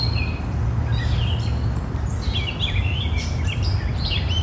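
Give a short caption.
Several backyard birds singing and chirping in a dense, overlapping chorus of short high calls and trills, with a low, steady hum of town traffic underneath.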